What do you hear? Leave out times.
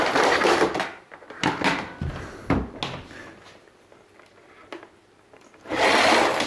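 Clicks, knocks and scuffing from an Electrolux canister vacuum cleaner being nudged and pressed with a foot and shifted on a rug, in irregular bursts. No motor hum: the vacuum does not start.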